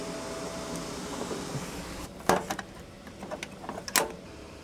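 Cooling fans of a BigBlue CellPowa2500 portable power station whirring steadily under a heavy load of about 1,600 watts, with two sharp clicks, about two and a half and four seconds in, from the electric truck's charging plug being connected.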